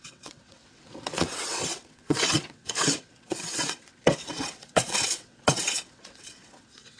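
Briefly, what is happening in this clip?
Potting mix being scooped with a hand scoop from a plastic tub and tipped into small square plastic pots: repeated gritty scraping and rustling of soil, broken by sharp clicks and knocks of the scoop against the plastic tub and pots.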